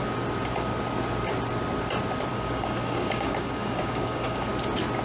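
Small irregular clicks and taps of wire ends and fingers working at a switching power supply's screw-terminal strip, about ten in all, over a faint steady hum.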